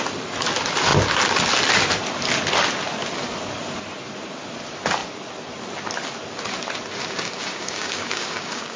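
Plastic and foil spare-parts packaging crinkling and rustling as it is handled. A sharp knock comes about a second in, the loudest sound here, with a burst of crinkling around it. A single click follows about five seconds in.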